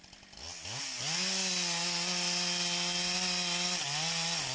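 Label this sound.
chainsaw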